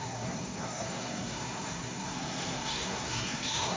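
Concept2 indoor rower's air-resistance flywheel spun up by hard sprint-start strokes: a steady whirring rush of air, with a sharper, louder surge near the end.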